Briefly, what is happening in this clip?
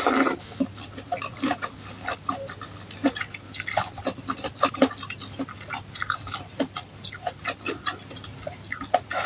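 Close-miked mukbang eating of soupy instant noodles with vegetables: soft wet chewing and small mouth clicks throughout.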